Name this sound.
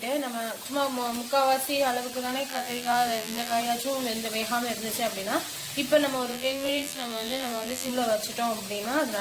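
stirring pot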